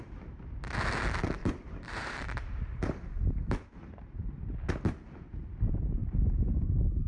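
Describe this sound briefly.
Consumer fireworks battery (Jorge JW407 "The Legend") firing shots that burst overhead.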